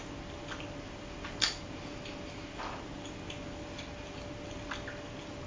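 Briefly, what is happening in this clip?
Sparse small clicks and ticks of a metal fork against a bowl as fettuccine alfredo is twirled and eaten, with soft chewing.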